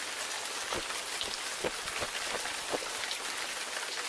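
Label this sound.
rain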